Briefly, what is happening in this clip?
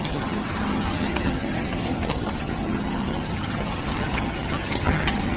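Steady low rumble with faint voices in the distance and an occasional light click.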